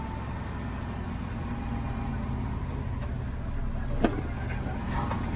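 Can-Am Defender Max HD10 side-by-side's V-twin engine running while driving, heard from inside the cab: a low steady drone that slowly grows louder, with one sharp knock about four seconds in.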